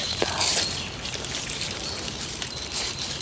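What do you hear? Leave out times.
Perpetual chard leaves rustling as they are gathered and picked by hand, with a few faint sharp snaps as stalks break.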